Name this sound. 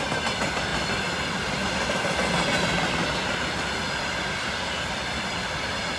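freight train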